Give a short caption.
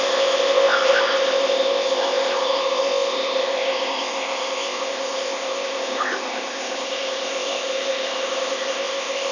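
Ridgid HD1640 16-gallon wet/dry shop vacuum running steadily and loudly, a constant whine over the rush of air through the hose as it sucks up sawdust. A few sharp knocks sound along the way.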